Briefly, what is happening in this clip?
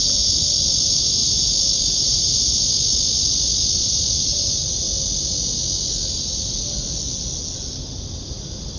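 Cicadas singing.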